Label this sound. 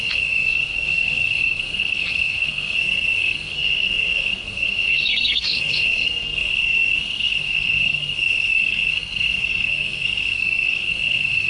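insect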